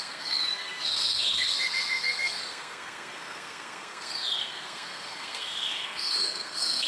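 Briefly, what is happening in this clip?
Several small birds chirping busily.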